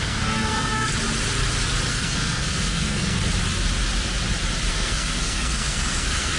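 Street traffic: motor vehicle engines and tyres making a steady, loud rumble.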